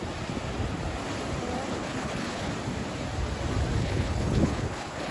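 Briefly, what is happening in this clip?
Ocean surf washing in below, with wind buffeting the microphone.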